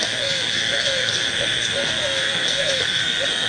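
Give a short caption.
Outdoor chorus of frogs and insects calling in a wet field.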